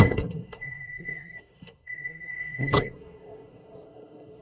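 Ford F-150 Lightning's power frunk opening: three long steady warning beeps, with a loud clunk during the first beep and another at the end of the third. Then the electric motor lifts the frunk lid with a quiet, steady hum.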